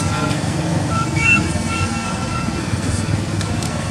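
Steady low rumble of a vehicle engine running, with short high-pitched tones sounding several times in the first three seconds.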